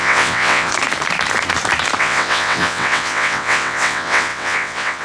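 Audience applauding: a dense patter of hand claps that weakens toward the end.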